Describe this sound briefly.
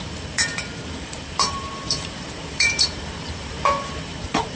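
Light clinks and taps of metal or glass kitchenware, about nine scattered strikes, some leaving a brief ringing tone.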